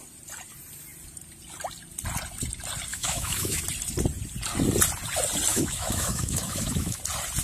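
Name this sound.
water splashing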